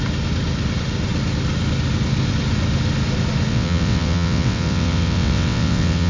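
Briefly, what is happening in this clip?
Diesel-electric freight locomotives pulling away under power, a heavy low engine drone that grows louder as they draw near and pass.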